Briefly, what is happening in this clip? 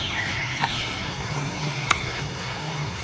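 Outdoor ambience with a steady low hum and many faint, high, falling chirps.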